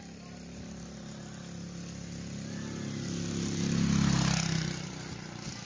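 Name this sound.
car engine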